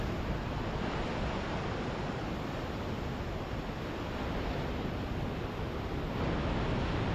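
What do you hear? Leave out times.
Ocean surf breaking and washing over flat rock ledges, a steady rush of water, with wind buffeting the microphone as a low rumble.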